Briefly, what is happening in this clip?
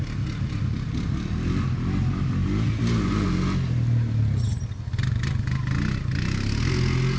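ATV engine revving up and down, its pitch rising and falling over and over as the rider accelerates and backs off around the barrels.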